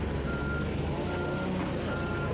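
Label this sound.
forklift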